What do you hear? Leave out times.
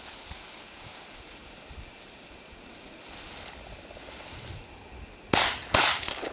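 Shotgun shots at a pheasant hunt.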